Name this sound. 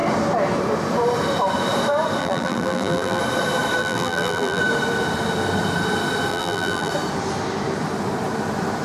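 electric train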